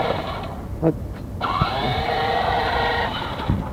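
Small electric motor of a child's battery-powered ride-on toy motorbike, whining steadily as it drives. It cuts out under a second in, runs again for under two seconds from about one and a half seconds in, and stops near the end, as the foot pedal is let up and pressed again.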